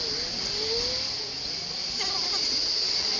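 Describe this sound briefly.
Slow city traffic and wind noise picked up from an electric bicycle weaving between queued cars, under a steady high-pitched whine. The loudness swells a few times.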